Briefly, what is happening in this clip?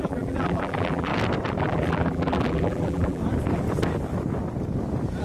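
Strong wind buffeting the microphone over the steady rush of storm waves breaking and washing over the breakwater rocks.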